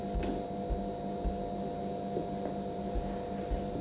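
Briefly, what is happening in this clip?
Steady mechanical room hum with several held tones.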